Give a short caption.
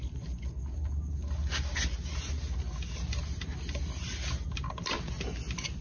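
Light metallic clicks and ticks of an Allen key being worked by hand on the controller's terminal bolts.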